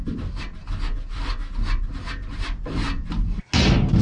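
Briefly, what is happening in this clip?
Blower motor and wheel of an old GE furnace turned by hand inside its sheet-metal cabinet to check that it spins freely, with light rubbing and small knocks.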